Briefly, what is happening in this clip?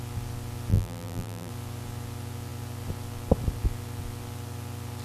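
Steady low electrical hum on the microphone line.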